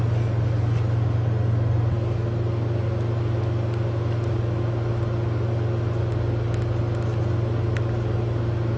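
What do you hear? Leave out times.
A steady low hum.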